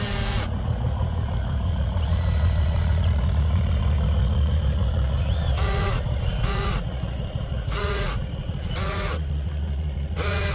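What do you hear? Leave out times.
Milwaukee M12 Fuel hammer drill/driver driving a hex-head screw into a wooden block through a hex socket bit, in drill mode with the clutch no longer slipping.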